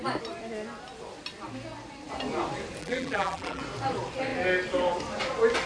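Chopsticks and ceramic bowls clinking as wagyu sukiyaki is served into bowls at the table, with low voices in the background.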